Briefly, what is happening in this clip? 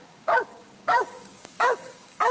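Original mountain cur barking up a tree at a squirrel in a steady, even series of barks, about ten of them, each dropping in pitch: the tree bark of a squirrel dog that has a squirrel treed.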